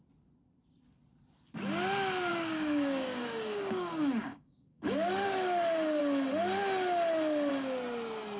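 Flymo electric hover mower's motor and fan running, switched on three times: each time the whine jumps up and then slides down in pitch before cutting off. The motor and fan are going but the blade is not being driven.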